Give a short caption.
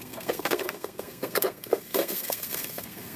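Handling noise: plastic bags crinkling and rustling, with scattered small clicks and knocks, as someone rummages through gear for pliers.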